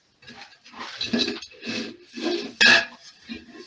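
Steel piston with brass guides being slid by hand out of a Stirling engine cylinder, scraping in the bore, with two sharp metal clanks: a loud one about two and a half seconds in and another near the end.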